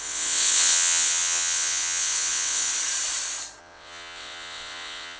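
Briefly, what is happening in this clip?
An inflatable clownfish pool toy being blown up by mouth.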